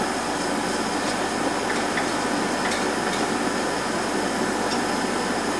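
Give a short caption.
Steady roar of a gas-fired glassblowing furnace.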